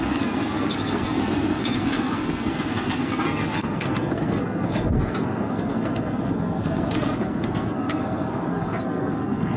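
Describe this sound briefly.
Ride-on miniature train running along its track.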